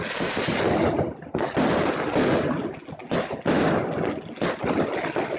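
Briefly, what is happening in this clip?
Fireworks going off in quick succession: sharp bangs and crackling.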